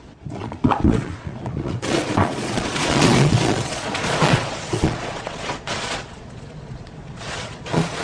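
A parcel being unboxed on a table: a few sharp knocks of the box and its contents, with stretches of rustling packaging and the crinkle of a clear plastic garment bag.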